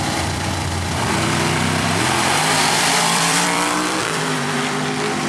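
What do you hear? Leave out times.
Two drag-racing cars' engines rumbling at the starting line, revved up and down a few times while staging.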